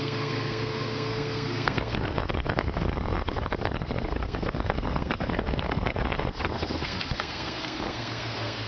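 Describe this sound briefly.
Twin Honda 200 hp four-stroke V6 outboards running steadily at cruising speed, a low hum under a loud rush of wind and water.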